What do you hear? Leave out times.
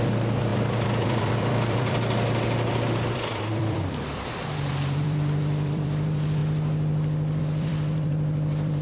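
Tugboat's diesel engine running.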